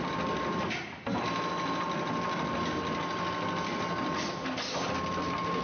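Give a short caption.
STEP SB-25 automated stacker and bander running: steady mechanical clatter and whirring over a high, steady whine.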